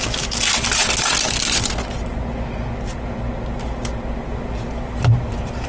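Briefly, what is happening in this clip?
Panini basketball trading cards and their packaging being handled at a table.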